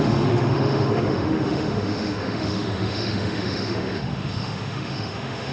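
An insect, likely a cricket, chirping in a steady rhythm of high-pitched pulses about twice a second, over a low hum that fades away.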